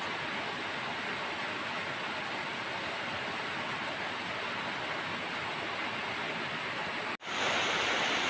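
Heavy rain pouring down in a steady, dense hiss. About seven seconds in it breaks off for an instant and comes back louder and brighter.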